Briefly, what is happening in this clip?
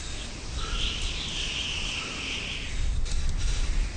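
Wind gusting.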